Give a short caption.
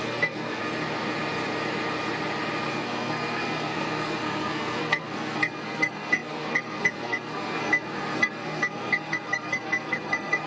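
ProForm Crosswalk 395 treadmill running: a steady motor hum.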